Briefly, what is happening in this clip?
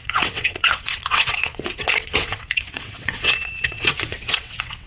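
Close-miked eating of a red macaron: biting through the shell and chewing, with many small crisp clicks and crackles in quick succession.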